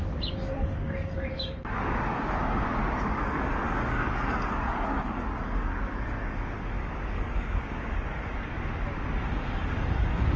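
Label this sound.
birds and vehicle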